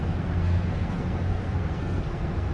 Calgary +15 1st St SW bridge
sound of the bridge on the +15 walkway Calgary